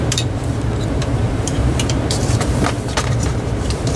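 Scattered small clicks and taps of plastic phone-handset parts being handled during reassembly, bunched between about two and three seconds in, over a steady low hum.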